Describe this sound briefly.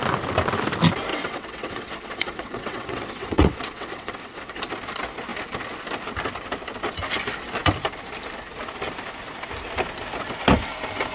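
Knife chopping onion on a wooden cutting board: irregular knocks, with rain pattering on the van's roof throughout.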